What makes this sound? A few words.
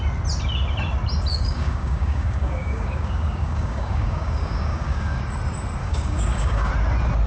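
bird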